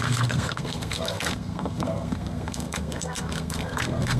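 Scissors cutting open a paper envelope: an irregular scatter of small snips and paper crackles, with a sharper snip about one and a half seconds in.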